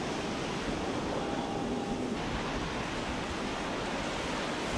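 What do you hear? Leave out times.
Rough seas: the steady rush of breaking waves and churning water, with wind buffeting the microphone.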